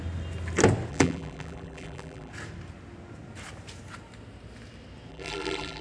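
Two sharp clicks about a second in as the Hyundai H-1 van's door latch is worked open. Near the end, a short car horn toot of about half a second.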